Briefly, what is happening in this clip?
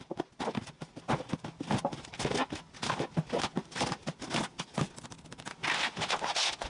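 Books being pulled off a shelf and stacked into a plastic laundry basket: a quick, irregular run of knocks, taps and rustles.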